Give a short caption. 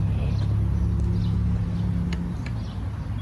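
Outdoor ambience.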